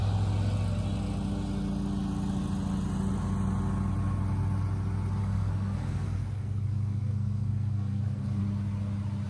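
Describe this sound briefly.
Lawn mower engine running steadily at a constant speed, with an even hum and no change in pitch.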